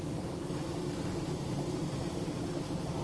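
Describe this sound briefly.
Cabin sound of a 1947 Canadian Car-Brill T-44 electric trolley coach travelling along a street: a steady hum from its electric drive over road noise.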